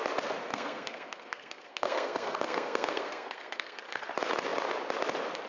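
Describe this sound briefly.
Aerial firework shells bursting in quick succession at a fireworks display.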